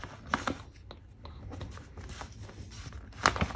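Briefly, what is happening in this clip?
Stickers being peeled off a paper sticker sheet, with the sheet crinkling as it is handled; a series of short rasping peels.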